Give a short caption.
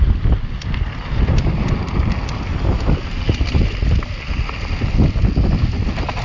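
Mountain bike descending a dusty dirt trail at speed: wind rumbling on the microphone, tyres running over dirt and stones, and the bike rattling and knocking over bumps in a stream of irregular clicks.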